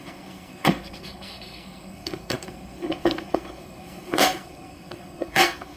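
Sharp clicks and knocks of plastic storage tubs and their lids being handled, about five in all, the loudest two about halfway through, a second apart.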